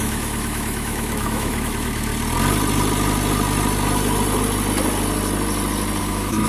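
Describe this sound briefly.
Engine running with a steady hum.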